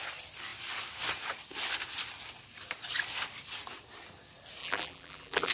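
Freshly cut lettuce leaves rustling and crackling faintly as they are gathered up by hand and put into a woven bamboo basket, with a slightly louder rustle near the end.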